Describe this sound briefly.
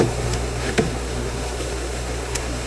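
Scattered small metallic clicks and ticks of pliers and a steel spring against the metal brackets of a record player's changer mechanism, as the spring is worked back into place.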